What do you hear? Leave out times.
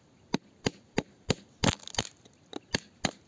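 A pointed hand tool striking and chipping at rock and crumbly soil.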